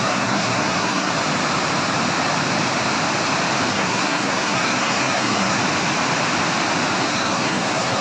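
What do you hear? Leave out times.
Water pouring over the crest of a rubber dam and spilling down its face: a steady, even rushing noise.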